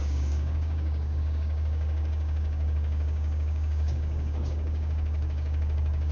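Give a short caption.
Front-load garbage truck's engine running steadily with a deep drone.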